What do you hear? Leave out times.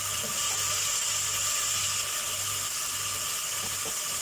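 Onions, tomatoes and freshly added ginger-garlic-green chilli paste frying in oil in a pot.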